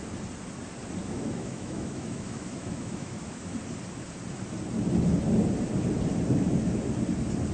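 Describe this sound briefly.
Thunder rumbling over steady rain.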